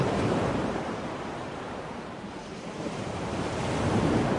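Ocean waves washing in, a steady rush that swells, eases off about halfway through, then swells again near the end.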